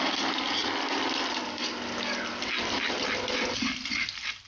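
Sliced onions sizzling faintly in oil in an aluminium wok: a soft hiss with scattered small crackles that fades out about three and a half seconds in.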